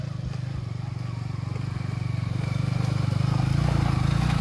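Yamaha R15's single-cylinder engine running at a steady low pitch as the motorcycle rides slowly over a rough dirt track, growing louder as it comes close, with a little light clatter near the end.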